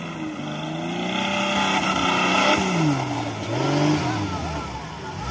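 Tube-frame off-road buggy's engine revving up and down while it is driven through mud, its pitch rising and falling several times and climbing sharply near the end.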